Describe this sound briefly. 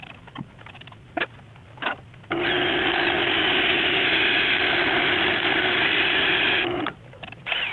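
Wood lathe spinning an ash bowl blank while a bowl gouge cuts into it: a steady machine whirr with a low hum and the scraping hiss of wood being cut.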